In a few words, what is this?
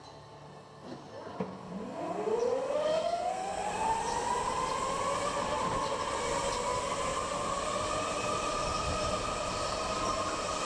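go-kart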